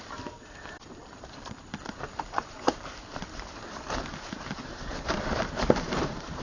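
Irregular clicks and knocks over a low rough rumble, with a few sharper knocks in the second half.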